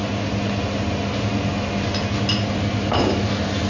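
A metal spoon clinking on cookware: two light ticks about two seconds in, then one sharp clink with a short ring about three seconds in. A steady low hum runs underneath.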